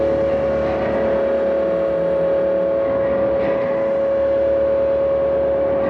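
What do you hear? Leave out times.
Experimental electroacoustic improvisation: a loud, sustained drone held on one steady pitch over a rough, rapidly fluttering lower layer.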